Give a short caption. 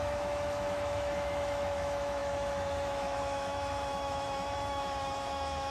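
A Spanish-language football commentator's long drawn-out goal cry, one held note sustained without a break, over steady stadium crowd noise.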